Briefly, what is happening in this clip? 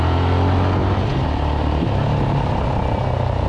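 Motorcycle engine running under way as the bike picks up speed, its note stepping down a couple of times, over a steady rush of wind and tyre noise on a wet road.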